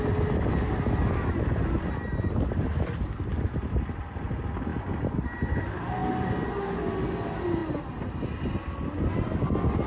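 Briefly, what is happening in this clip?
Kubota RA501 wheel loader's diesel engine running and revving under load as the loader digs into a dirt pile and works its bucket. Whines rise and fall in pitch as the engine and hydraulics are worked.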